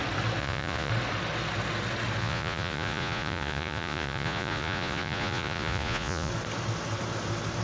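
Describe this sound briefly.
Sweet potato glass noodles with shrimp and carrots simmering in sauce in a wok: a steady bubbling sizzle over a low hum.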